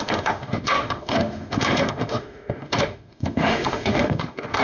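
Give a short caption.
A screwdriver working at a metal expansion-slot bracket of a PC case: a run of sharp metallic clicks and scrapes.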